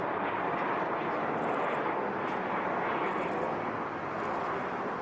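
Twin jet engines of a Boeing 777 at takeoff thrust just after liftoff, a loud, steady roar as the airliner climbs away, easing slightly about three and a half seconds in.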